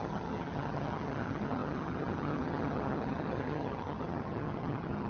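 Steady noise of freeway traffic.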